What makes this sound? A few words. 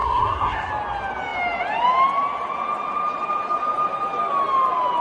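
siren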